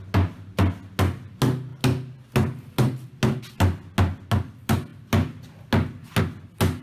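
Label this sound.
mallet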